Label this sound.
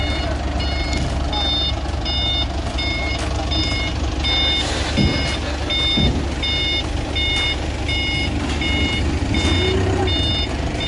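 forklift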